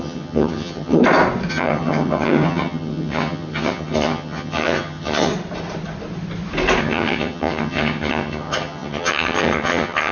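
Metal clicks and knocks from the upper suspension arm's brackets and bolts being handled and fitted by hand against the car body. The clicks come irregularly, the strongest about a second in.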